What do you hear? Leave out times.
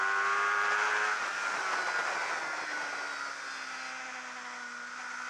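600cc supersport racing motorcycle engine at racing speed.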